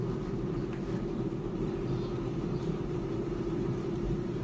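Klarstein AeroVital air fryer running mid-cook, its fan giving a steady whirring hum.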